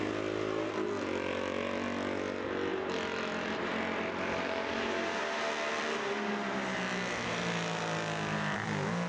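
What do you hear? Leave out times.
Historic racing motorcycle engines revving hard as they climb a hill-climb course. The overlapping engine notes rise and fall in pitch.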